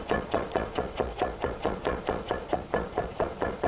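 Chef's knife chopping fresh parsley on a wooden cutting board: a steady run of sharp knocks, about four to five a second.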